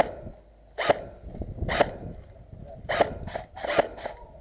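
Airsoft gunfire: about five sharp single shots, roughly a second apart.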